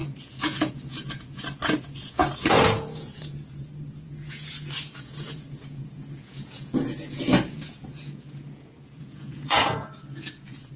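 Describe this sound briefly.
Metal clinks, knocks and scraping from the rusty parts of an old Columbia family scale and hand tools being handled.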